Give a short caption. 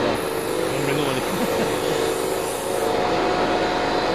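Oxy-acetylene gas welding torch hissing steadily as a patch is welded onto a truck's steel fuel tank, with steady humming tones underneath.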